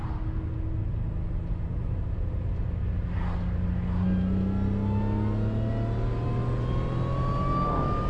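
Supercharged Acura accelerating hard through third gear, heard from inside the cabin. The engine note climbs, and a supercharger whine rises steadily in pitch over the second half.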